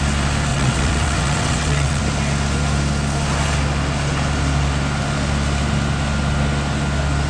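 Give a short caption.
Fire engines' diesel motors running steadily while pumping water to the aerial ladder, a low even hum with no change in pitch.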